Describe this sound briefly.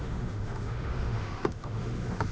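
Pedal-drive fishing kayak being pedalled through calm water.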